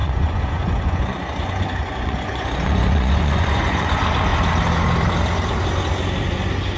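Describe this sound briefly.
Heavy diesel trucks pulling away: a tri-axle rotator wrecker's engine runs as it drives off, and later a semi tractor's diesel rumbles as it pulls out.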